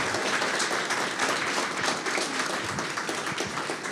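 Audience applauding: many hands clapping together, easing off slightly toward the end.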